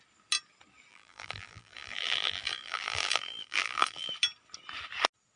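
Rustling and crackling of dry grass and brush being pushed through on foot, with scattered clicks and two short high chirps. The sound cuts off abruptly about four and a half seconds in.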